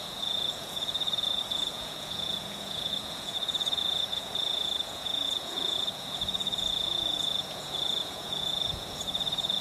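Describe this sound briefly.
Crickets chirping in a steady, high, finely pulsing trill.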